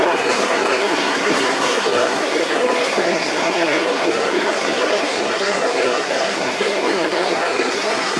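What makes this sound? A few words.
engine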